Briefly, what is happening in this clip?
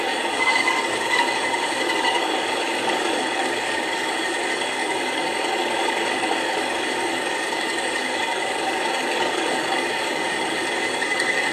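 OO gauge Class 37 model diesel locomotive's factory-fitted sound decoder playing its English Electric diesel engine sound through a small onboard speaker as the locomotive runs in with its train.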